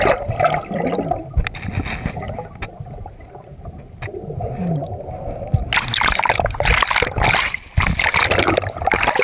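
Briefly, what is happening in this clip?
River water gurgling, bubbling and rushing around a waterproof camera held under the surface of whitewater, heard muffled through its housing.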